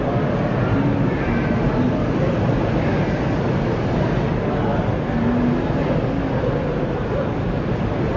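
City street ambience: a steady wash of traffic noise with indistinct voices of passers-by.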